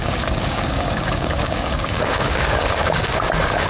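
Pangas fish curry in raw-tomato gravy bubbling in a large wok over a wood-fired clay stove: a soft, even sizzle with scattered small pops, a little louder after about two seconds.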